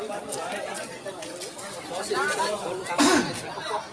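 Chatter of several people talking at once, with one louder call about three seconds in that drops in pitch.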